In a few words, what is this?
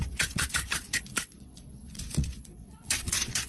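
plastic toy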